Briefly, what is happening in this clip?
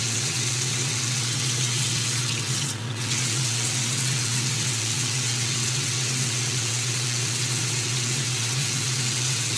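Bathroom sink faucet running steadily into the basin and down the drain, with a steady low hum underneath.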